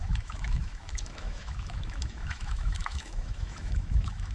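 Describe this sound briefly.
Lake water lapping and trickling around a hand holding a northern pike at the surface beside a canoe while the fish is revived before release.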